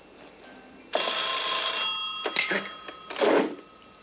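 A telephone bell ringing in one burst of about a second, starting about a second in, its tones lingering faintly afterwards. A short, loud burst of another sound follows near the end.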